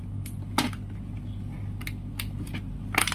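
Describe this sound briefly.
Disposable aluminium foil trays being handled and pulled apart from a nested stack: scattered sharp crinkles and clicks of thin foil.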